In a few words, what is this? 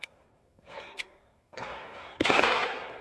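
pistol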